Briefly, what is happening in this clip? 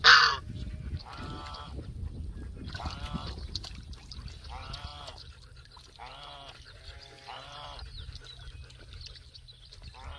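Domestic goose honking over and over.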